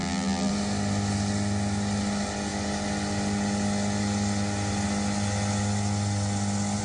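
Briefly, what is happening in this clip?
Krone BiG M 450 self-propelled mower conditioner running steadily at working revs.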